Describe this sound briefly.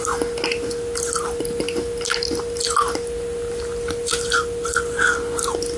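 A person chewing clay close to the microphone: soft, irregular mouth clicks and crunches, with a few sharper crunches. A faint steady tone hums underneath throughout.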